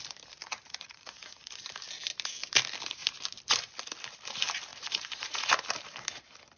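A foil baseball-card pack (2019 Diamond Kings) being torn open and its wrapper crinkled as the cards are slid out, in a run of crackles with a few louder snaps, settling down near the end.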